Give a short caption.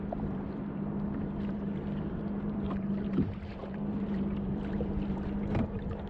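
Kayak moving through choppy water.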